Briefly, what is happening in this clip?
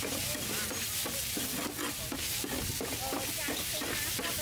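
Metal spatula scraping and tossing short stir-fried noodles across a flat stainless-steel griddle tray, with quick, irregular scrapes and clinks over steady sizzling.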